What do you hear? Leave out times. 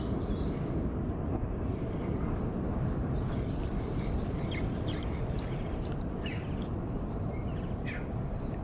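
Outdoor ambience of a mangrove channel: a loud, steady low rumble of noise, with an unbroken high insect drone and scattered short bird chirps.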